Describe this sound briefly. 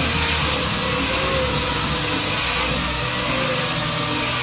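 Electric hand grinder fitted with a sanding disc, running steadily as it sands the flat top of a teak cabinet. Its high motor whine wavers in pitch as the pad is pressed and moved over the wood.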